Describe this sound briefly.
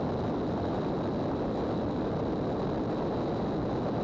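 Steady rush of wind and engine-propeller drone from a light aircraft in level cruise, picked up by a camera mounted under the wing, with a thin steady high whine running throughout.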